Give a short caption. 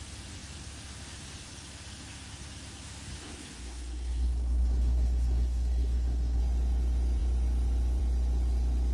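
Abrasive media blasting of a rusty steel boat hull: a loud, steady hiss of compressed air and grit from the blast nozzle, over a low hum.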